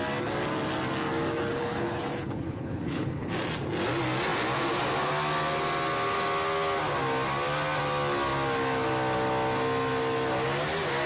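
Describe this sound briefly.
Harley-Davidson V-Rod Destroyer drag bikes' V-twin engines at full throttle down the strip, their pitch sweeping down and up again.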